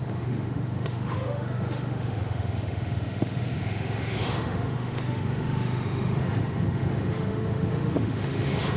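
Road traffic: motor vehicles passing close by over a steady low rumble, with one going past about four seconds in and another about eight and a half seconds in.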